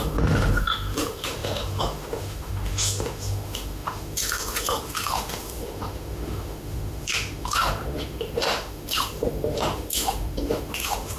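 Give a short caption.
A person chewing and biting chicken feet: a run of irregular small clicks and smacks.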